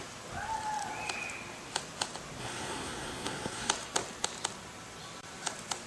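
A paintbrush dabbing resin into fiberglass cloth: a run of light, sharp clicks and taps, about a dozen, most of them in the second half.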